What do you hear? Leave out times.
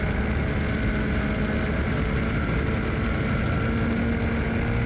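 Race car engine running hard, heard from inside the cockpit, loud and continuous.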